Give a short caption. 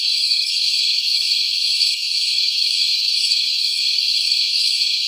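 Steady, high-pitched chorus of insects trilling without a break, with a fast even pulsing in it.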